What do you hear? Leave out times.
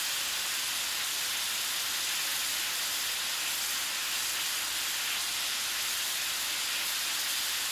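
Food sizzling on a hot stove: a steady, even sizzle with no breaks.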